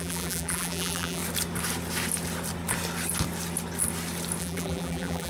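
Hands kneading raw ground-beef meatloaf mixture in a stainless steel bowl: faint, irregular wet squishing with a few soft clicks, over a steady low hum.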